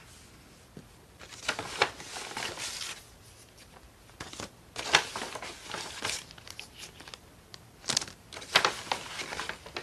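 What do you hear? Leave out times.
Paper rustling and crinkling in irregular bursts with quiet gaps between them as a manila envelope is opened and its paper contents are pulled out and handled.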